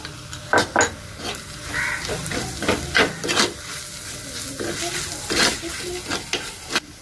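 Metal spoon clinking and scraping against a cooking pot as spice powders are worked into frying onion masala, with a light sizzle underneath. The sharp clinks come at irregular moments.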